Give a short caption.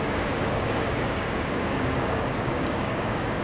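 Container ship's engine running as the ship passes, a steady low drone with a faint hum, mixed with wind noise on the microphone.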